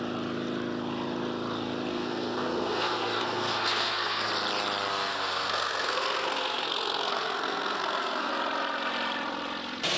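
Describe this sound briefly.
Yak-54's nine-cylinder radial engine and propeller running at full power as the plane passes close by, the pitch falling as it goes.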